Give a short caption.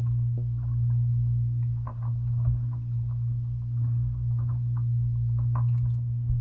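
A plastic sit-on-top kayak on the open sea: water slapping against the hull over a steady low rumble, with scattered knocks and clicks of gear against the hull.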